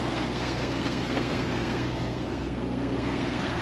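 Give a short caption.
Sea water rushing past a sailing yacht's hull in a choppy swell, with wind buffeting the microphone and a steady low hum underneath.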